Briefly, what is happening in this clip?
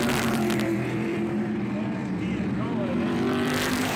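Modified race cars running laps on a paved oval, their engines loud and continuous.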